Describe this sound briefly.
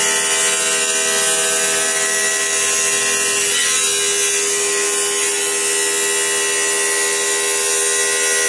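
A stone-cutting bridge saw's blade cutting through a granite slab: a steady, high grinding whine with several held tones.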